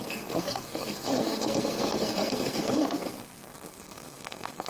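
Sewing machine stitching in a short run of about two seconds, starting about a second in, followed by a few light clicks near the end.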